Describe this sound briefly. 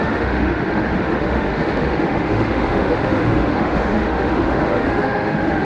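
Go-kart engines running, a loud, steady blended engine drone with no single engine standing out.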